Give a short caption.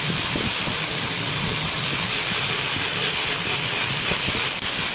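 Angle grinder fitted with a sanding disc running steadily as it sands a wooden marquetry panel, giving a continuous high hiss.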